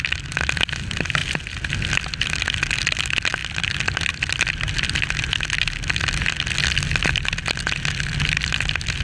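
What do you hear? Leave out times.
Heavy rain pattering and crackling densely on a motorcycle-mounted camera and the wet bike, with a steady low rumble from the moving motorcycle underneath.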